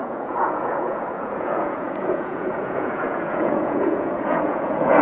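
Distant jet noise from a formation of BAE Hawk T1 jets passing overhead: a steady rushing sound that swells slightly near the end.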